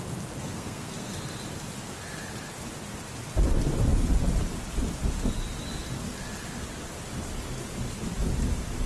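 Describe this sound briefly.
Steady rain with thunder.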